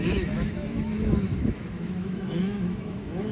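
Wind buffeting the microphone over the running engines of motocross bikes on the track, with a wavering engine note.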